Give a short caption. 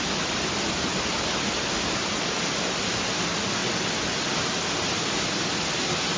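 A curtain of water pouring down and splashing onto rocks and into a pool, recorded close up: a steady, hissy rush of falling water.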